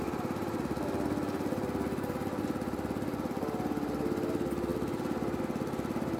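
Small single-cylinder petrol generator engine running steadily with an even, fast beat.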